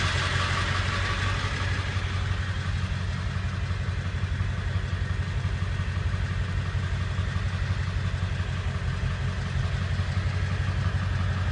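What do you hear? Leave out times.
Ford 7.3-litre Power Stroke V8 turbo-diesel idling steadily with a low, even rumble.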